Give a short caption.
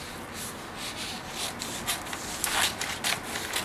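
Paper pattern pieces rustling and crinkling as they are handled and cut with scissors.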